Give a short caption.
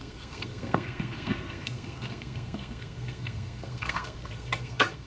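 Close-up mouth sounds of a person eating a fried mozzarella stick: chewing with many short wet clicks and lip smacks throughout.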